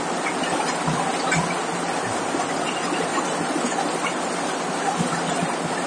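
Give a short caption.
Steady rain falling on a corrugated zinc sheet roof: an even, dense hiss dotted with the small ticks of single drops striking the metal.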